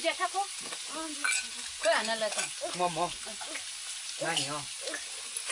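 Food frying in a pan and being stirred, with a faint sizzle, while people's voices talk over it.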